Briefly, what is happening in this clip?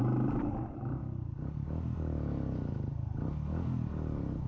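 Motorcycle engine running at a steady throttle on a gravel road.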